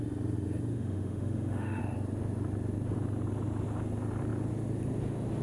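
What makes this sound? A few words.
motorcycle engine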